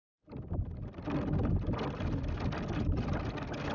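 Heavily distorted, effects-processed logo audio: after a brief gap of silence, a loud, dense, noisy rumble with a steady low hum underneath.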